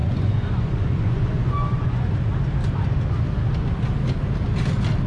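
Steady rumble of busy street traffic, with faint background voices and a few brief clicks.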